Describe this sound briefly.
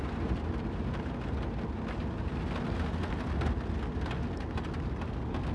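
Rain pattering on a moving car's windshield and roof, heard from inside the car over a steady low road rumble.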